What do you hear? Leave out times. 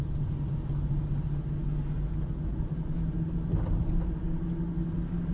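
A car driving slowly, heard from inside the cabin: a steady low engine drone with tyre and road noise.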